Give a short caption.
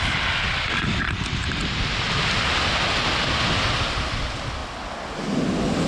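Sea waves breaking and washing up and back over a shingle beach.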